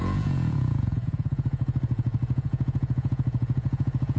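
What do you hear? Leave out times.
Triumph Scrambler 400 X's 398 cc single-cylinder engine idling through its stainless-steel double-barrel silencer, with evenly spaced exhaust pulses.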